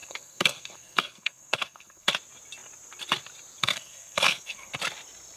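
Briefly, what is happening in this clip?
Short-handled folding entrenching tool chopping into clay soil.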